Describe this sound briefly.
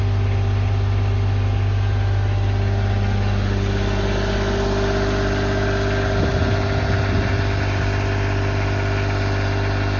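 Bobcat L28 articulated loader's engine idling steadily.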